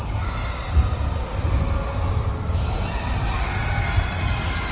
OŠ Frana Erjavca, Nova Gorica, Slovenija - OŠ Frana Erjavca
An outside recording of kids playing inside the gym.
Nova Gorica, Slovenia